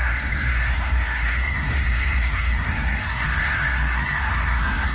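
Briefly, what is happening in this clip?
Electric dog grooming clippers running steadily, going back over a dog's cottony coat.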